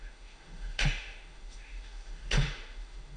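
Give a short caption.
Sledgehammer blows on the steel beam of a Keiser sled forcible-entry simulator, driving the beam along its track.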